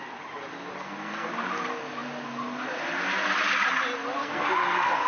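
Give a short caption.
A car being drifted: its engine is revved up and down again and again while the tyres squeal and skid through long slides.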